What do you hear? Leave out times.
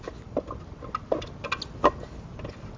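A utensil scraping and knocking against a plastic food processor bowl as finely ground cranberries are worked out into a glass bowl: a scatter of short, irregular knocks and scrapes.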